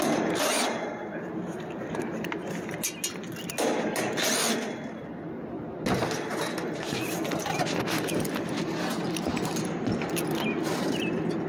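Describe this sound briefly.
Steady mechanical hum of an outdoor air-conditioning condensing unit running, with scattered clicks and knocks of handling.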